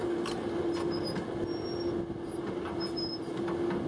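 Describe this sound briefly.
A Kobelco SK235SR zero tail swing excavator's diesel engine runs with a steady whine while its quick coupler releases one bucket and picks up another.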